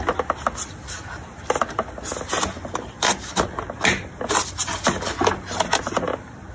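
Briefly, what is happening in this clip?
Plastic air box housing being handled and fitted into a car's engine bay: scattered knocks, clicks and scrapes of hard plastic against plastic and metal, with gloved hands rubbing over the parts.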